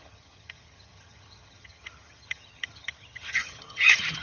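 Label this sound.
fish splashing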